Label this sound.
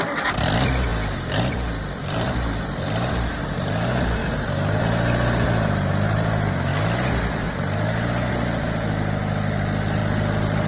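tractor engine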